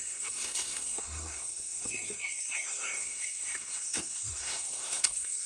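Forest ambience: a steady high drone of crickets or other insects, with soft footsteps and rustling in dry leaf litter. A quick run of about five short high chirps comes about two seconds in.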